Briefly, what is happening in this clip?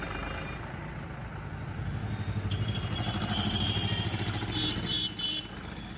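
Diesel engine of a new John Deere 5075E tractor running as it drives slowly past.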